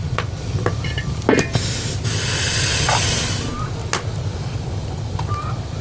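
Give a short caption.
Kitchen sounds.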